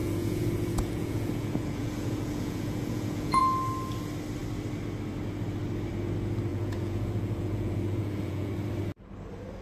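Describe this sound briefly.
Steady low machine hum of kitchen equipment.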